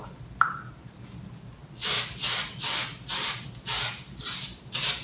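Aerosol can of non-stick cooking spray hissing in seven short sprays, about two a second, as it coats a skillet.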